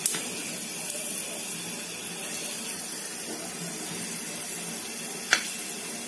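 Cumin seeds and black peppercorns sizzling steadily in hot mustard oil in a kadhai, with a few sharp pops as the spices crackle, the loudest about five and a half seconds in. This is the tempering stage, the spices crackling ready before the onion goes in.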